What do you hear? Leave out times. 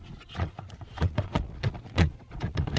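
Irregular clicks and knocks of hard plastic as a VW Golf 5's central electrics module and its plastic carrier are worked loose from under the dashboard, the plugged-in relays bumping against the surrounding plastic.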